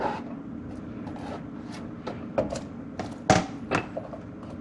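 Light clicks and taps of sliced onion being dropped and scattered by hand into a dry nonstick frying pan, with fingers brushing pieces off a plastic cutting board. The sharpest taps come about three and a half and four seconds in, over a faint steady hum.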